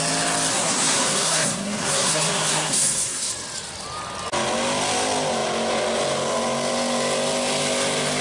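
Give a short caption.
Mud bog trucks' engines revving hard as they power through the mud pit. The pitch climbs and drops again and again as the throttle is worked.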